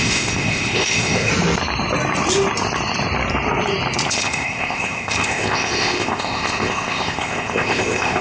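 Fish and ginger broth simmering in a pan: a steady bubbling, with one sharp click about a second in.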